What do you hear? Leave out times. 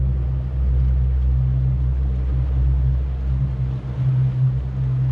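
Twin outboard motors running steadily with the boat under way, a constant low drone, over the rush of water from the wake and wind.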